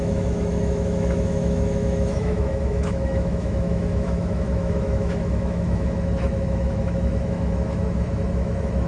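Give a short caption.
Large mobile crane's diesel engine running steadily, a low drone with a constant hum, as it lifts a counterweight slab.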